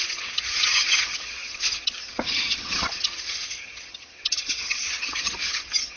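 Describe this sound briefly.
Boots wading through deep snow, crunching and swishing unevenly, with scattered short metallic clicks of climbing hardware on the harness and pack.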